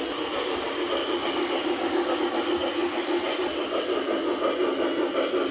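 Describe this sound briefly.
O-gauge model 2-8-2 steam locomotive running on three-rail track, with steady, fast, even chuffing over the hum of its motor and rolling wheels.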